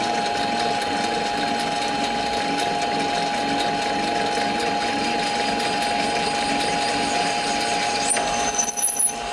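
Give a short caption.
Taig lathe running with a steady motor whine while an MT1 taper reamer held in the tailstock is fed into a spinning test piece.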